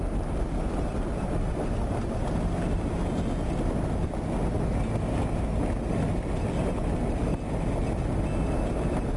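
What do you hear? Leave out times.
Steady low rumble of a vehicle driving, its engine and road noise unbroken.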